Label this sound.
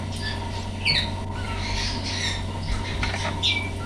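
nestling bird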